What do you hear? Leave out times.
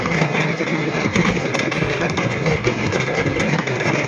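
Heavy rain drumming on a car's roof and windscreen, heard from inside the cabin.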